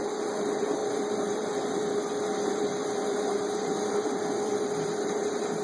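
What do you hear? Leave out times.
Waterjet cutting machine running: a steady, loud hiss from the high-pressure jet with a faint steady hum under it, unbroken throughout.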